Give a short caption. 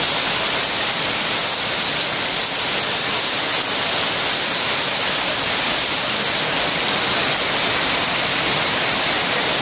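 Heavy rain pouring steadily, splashing on the water of a rockery pond basin and on broad leaves.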